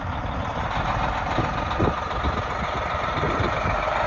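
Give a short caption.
Kenworth T800 truck tractor's diesel engine idling steadily, with irregular low thumps of wind on the microphone.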